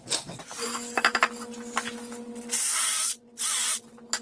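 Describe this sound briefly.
Woodworking on pine boards: wood scraping and rubbing.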